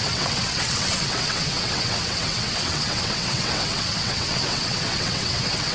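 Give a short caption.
Steady, unbroken high-pitched insect buzz holding one pitch, over a constant hiss of forest background noise.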